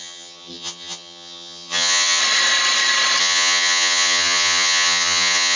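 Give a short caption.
Belt grinder running with a steady high whine and hiss, a wooden axe handle pressed against the sanding belt in spells that make it louder and rougher.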